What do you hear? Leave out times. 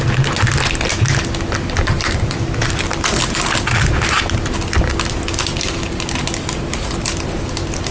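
Pokémon card booster packs being opened and the cards handled by hand: foil wrappers crinkling and a quick, irregular run of soft clicks and rustles as cards are shuffled and tapped. A faint steady hum runs underneath.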